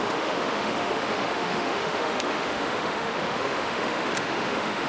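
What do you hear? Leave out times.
Rapids of a mountain stream rushing steadily, a constant even hiss of flowing water.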